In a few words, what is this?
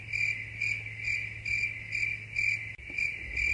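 insect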